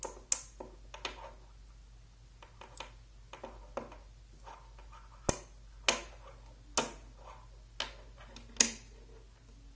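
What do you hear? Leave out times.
Magnetic building rods and small steel balls clicking together as they are snapped into a dome by hand: sharp metallic clicks at irregular intervals.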